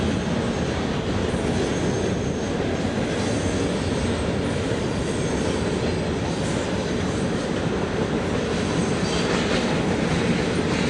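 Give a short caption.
Freight train of autorack cars rolling past: a steady, unbroken rumble of steel wheels on the rails as the string of cars goes by.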